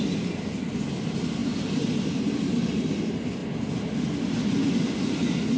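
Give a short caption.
PKP Intercity passenger carriages rolling slowly past as the train pulls out: a steady rumble of wheels on rail that grows louder.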